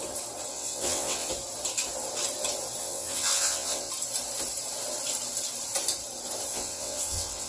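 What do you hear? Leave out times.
Handheld shower head spraying water onto a small table in a shower stall: a steady hiss of spray with louder splashes as the jet moves over the table.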